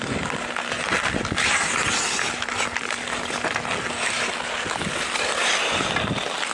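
Ice skate blades scraping and carving on the ice, with hockey sticks clacking against the puck and the ice: a steady scraping hiss broken by many sharp taps.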